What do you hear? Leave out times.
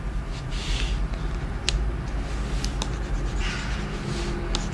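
Apple Pencil nib scratching across a magnetic paper-like matte screen protector in quick back-and-forth zigzag strokes, with sharp taps as the tip lands. The rough, papery scratch is the protector's textured surface giving drag to the pen.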